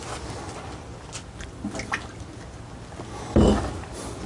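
A few faint clicks, then a single sharp thump a little past halfway.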